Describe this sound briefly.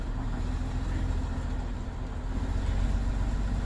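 Leyland Titan PD3 double-decker bus's diesel engine, heard from inside the lower saloon.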